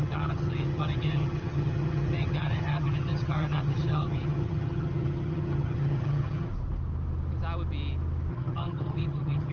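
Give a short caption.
Supercharged 5.4-litre two-valve V8 of a 1999 Mustang GT cruising, a steady low drone heard from inside the cabin.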